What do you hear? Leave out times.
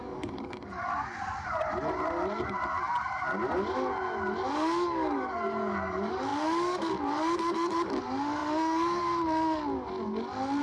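Lamborghini Huracan V10 through a catless Fi Exhaust valvetronic system, accelerating hard with its pitch climbing and dropping at each upshift.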